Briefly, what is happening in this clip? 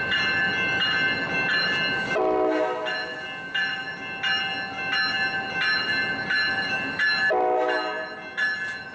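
Horn of an approaching Capitol Corridor passenger train, sounded from its leading cab car.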